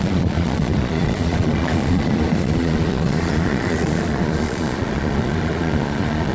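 Wheels of a moving passenger train running on the rails, heard from an open coach window: a steady rumble with occasional sharp clicks of rail joints. A passing train on the adjacent track adds to the noise in the first half, and the sound is a little lower once its last coach has gone by.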